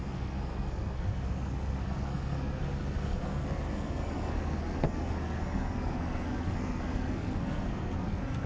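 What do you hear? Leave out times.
Steady engine drone and tyre and road noise inside the cabin of a moving car cruising on a highway.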